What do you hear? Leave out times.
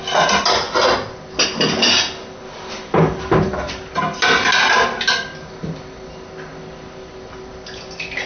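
Metal ladle and skimmer clinking and scraping against stainless steel pots, with cutlery clinking on a china plate.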